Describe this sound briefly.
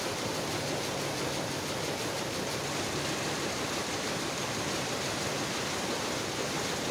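Many Picanol GTX rapier looms running together on a weaving-mill floor: a dense, steady mechanical clatter.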